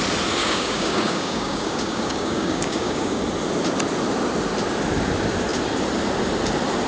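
Sea surf breaking on a sandy beach: a steady rushing wash of waves.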